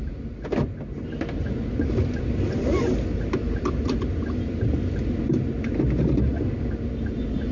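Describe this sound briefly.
Car being driven, steady low engine and road rumble with a few sharp knocks.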